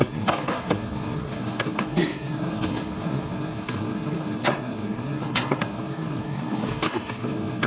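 Irregular knocks and clinks of kitchen utensils against cookware, about eight in all, over a steady low hum.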